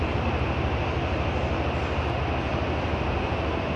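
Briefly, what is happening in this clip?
Steady, loud background din of a busy exhibition hall: a continuous low rumble with a dense wash of noise over it.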